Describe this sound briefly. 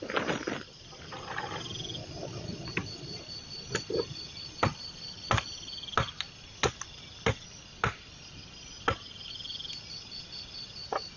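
Wood being chopped.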